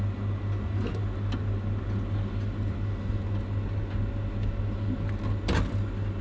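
Steady low electrical hum from an ice maker's water-inlet solenoid valve energized at 230 volts through a test jumper, with a few light ticks and one louder knock near the end. No water flows through the valve, which the owner takes as a sign that the solenoid is bad.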